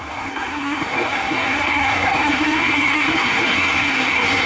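Milling machine spindle motor starting up: its whine rises in pitch and grows louder over about two seconds, then runs at a steady speed.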